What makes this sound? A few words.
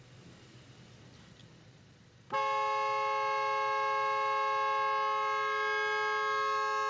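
car horn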